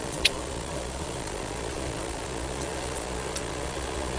Kitchener Road, Takapuna, Auckland, New Zealand - water drips in lava cave
Crouched inside a lava cave, listening to drips fall from the ceiling, amidst the Fossil Forest
Auckland, New Zealand / Aotearoa, 6 August 2020